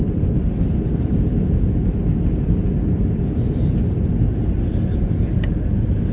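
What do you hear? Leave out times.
Steady low roar of an Airbus A320's jet engines and rushing airflow, heard inside the passenger cabin as the airliner climbs out after takeoff.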